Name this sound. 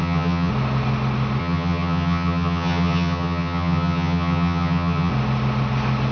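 fire engine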